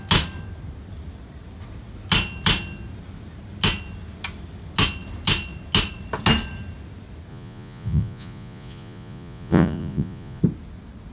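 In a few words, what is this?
hammer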